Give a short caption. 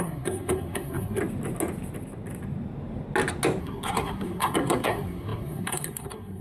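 Cordless drill with a screwdriver bit running to back screws out of a printer's plastic cover panel.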